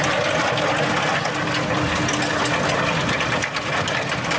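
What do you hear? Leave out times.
A tractor is running steadily while it drives a manure spreader's spinning rear beaters as they throw out manure. The steady mechanical drone is overlaid with many small, irregular ticks.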